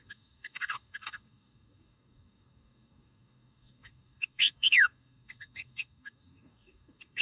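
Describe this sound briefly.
Red-whiskered bulbul calling.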